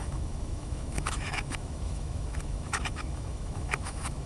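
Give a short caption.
Norwegian cat's paws crunching in thin fresh snow as it walks: short, crisp, scratchy crunches in small clusters, about a dozen in all, over a steady low rumble.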